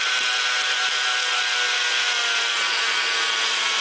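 Countertop blender motor running steadily at full speed, churning a milk-and-fruit smoothie in its jar; the motor's whine sags slightly in pitch near the end.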